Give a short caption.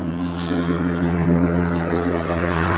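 Tractor engine running steadily at a constant speed.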